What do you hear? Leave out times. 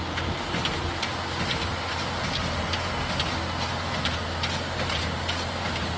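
LS XR4040 diesel tractor running steadily under load while pulling a New Holland Hayliner 67 square baler, with the baler's regular mechanical clatter repeating over the engine's hum.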